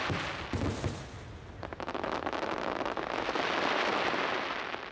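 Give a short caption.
Aerial fireworks shells bursting overhead in a rapid series of booms.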